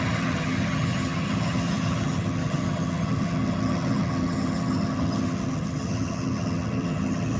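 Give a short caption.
John Deere 4450's turbocharged six-cylinder diesel running steadily under load, pulling a round baler through a windrow.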